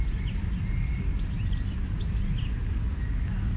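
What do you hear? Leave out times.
Outdoor ambience: scattered short bird chirps over a steady low background rumble.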